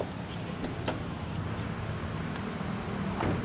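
Steady low hum of a 2018 Honda City idling, with a few light clicks. The sharpest click, about three seconds in, is its rear door latch being opened.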